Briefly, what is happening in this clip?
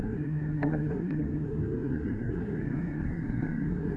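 A steady mechanical drone with a constant low hum.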